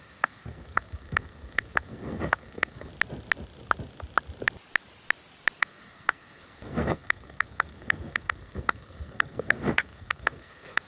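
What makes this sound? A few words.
phone keyboard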